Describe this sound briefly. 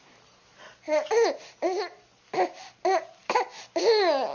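A baby laughing while being tickled.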